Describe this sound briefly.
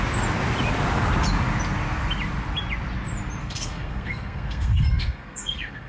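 Northern mockingbird singing.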